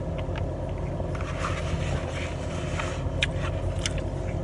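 Steady low hum of a car heard inside its cabin, with a few small clicks from eating.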